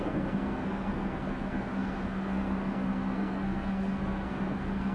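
Running sound inside a JR Central 311 series electric multiple unit at a steady pace: an even rumble of wheels on rail under a steady hum, with air-conditioning noise mixed in.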